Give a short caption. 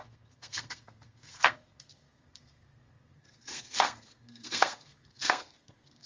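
Kitchen knife cutting watermelon on a wooden cutting board.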